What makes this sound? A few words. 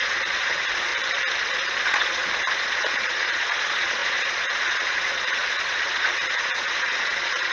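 static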